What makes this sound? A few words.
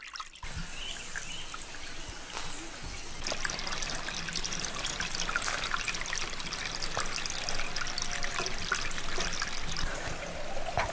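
stream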